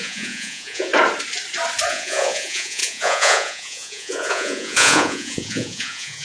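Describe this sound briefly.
Kitchen handling noises: scattered short knocks and clinks of dishes and utensils.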